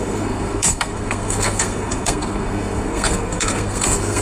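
Light irregular clicks and taps of white ABS plastic parts being handled and fitted together, the legs of a plastic pot rack being hooked into its bottom ring. There are about ten clicks, the sharpest about a second in.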